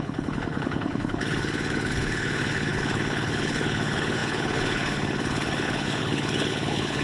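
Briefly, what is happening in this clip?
Single-cylinder diesel engines of two-wheel walking tractors running steadily while hauling rice-laden trailers through mud.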